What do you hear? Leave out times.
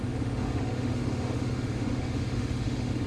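Propeller aircraft's piston engine idling steadily on the ground, with a fast, even pulsing throb.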